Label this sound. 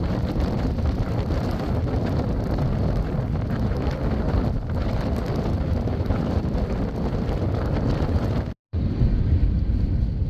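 wind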